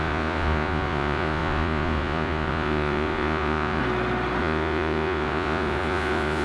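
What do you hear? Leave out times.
Kubota compact tractor's diesel engine running steadily while driving with a loaded front-end bucket of crushed rock, with a steady hum over the engine note.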